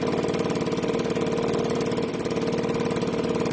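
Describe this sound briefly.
A small engine aboard a bamboo-outrigger fishing boat running steadily: a constant, unchanging drone.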